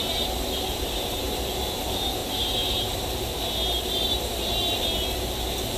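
Steady low background rumble with faint, short high chirps in small clusters recurring every second or two.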